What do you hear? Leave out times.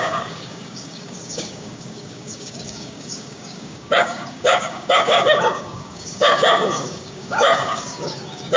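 Dogs barking in repeated bouts of short barks.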